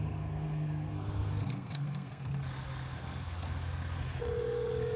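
A motor vehicle engine idling with a steady low hum, its pitch shifting slightly about two seconds in. Near the end a single steady tone sounds for about a second, the ringing tone of an outgoing phone call.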